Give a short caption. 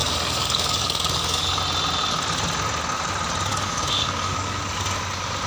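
Sonalika DI 740 tractor's diesel engine running steadily as it pulls away a trailer loaded with mud.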